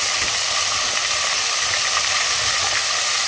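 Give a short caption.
Hot grease sizzling and bubbling in a cast-iron pot on a gas burner.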